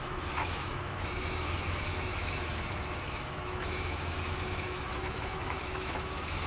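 Loud steady mechanical rumble with several high whining tones over it, cutting off abruptly at the very end.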